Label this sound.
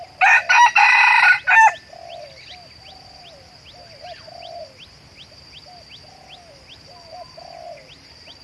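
junglefowl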